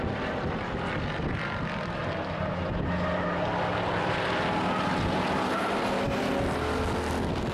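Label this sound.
race truck engines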